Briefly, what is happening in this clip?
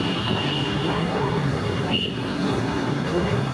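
Busy road traffic noise.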